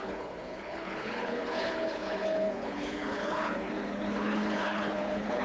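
Several production sedan race cars' engines running hard on the track, their engine notes rising and falling as the cars go round, growing gradually louder toward the end.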